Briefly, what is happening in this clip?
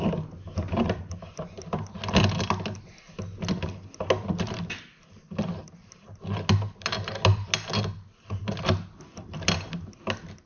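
Hand tools working on steel tractor-wheel hardware.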